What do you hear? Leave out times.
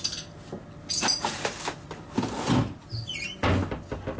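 Kitchen handling noises at an oven: a run of knocks and clatters from the oven door and a roasting pan.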